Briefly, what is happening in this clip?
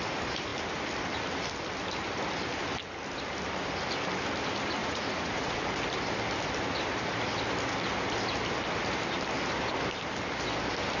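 Steady rain falling.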